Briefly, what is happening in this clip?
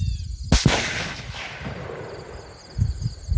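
Two rifle shots, heard from beside the target downrange, from a Ruger American 6.5 Grendel bolt-action.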